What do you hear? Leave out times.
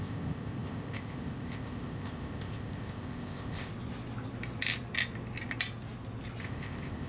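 Scattered small clicks and taps of hands handling a metal-and-plastic robot kit and a small screwdriver, with a few louder clicks here and there, over a steady low hum.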